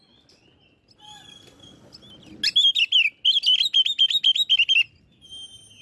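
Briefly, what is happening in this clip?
Oriental magpie-robin (kacer) singing.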